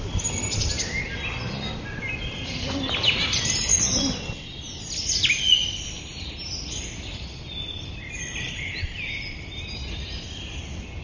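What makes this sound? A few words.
bird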